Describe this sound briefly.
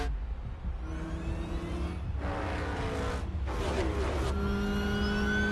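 Race car engines at high revs in a pack of stock cars, heard in a run of short bursts. Their pitch rises and falls as cars pass and accelerate, over a steady deep rumble.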